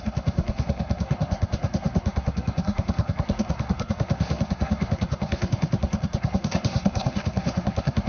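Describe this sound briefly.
A small engine running at a steady speed, an even, rapid pulse that keeps the same pace with no revving.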